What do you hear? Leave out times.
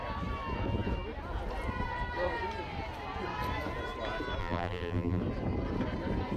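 Many voices at once from softball players and spectators calling and cheering, none clear as words, over a steady low rumble of wind on the microphone.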